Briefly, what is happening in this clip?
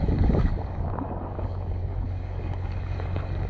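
Wind buffeting the microphone in a steady low rumble, with hissing stretches and scattered clicks and rustles from hands handling a fishing rod and a soft-plastic lure close to the microphone.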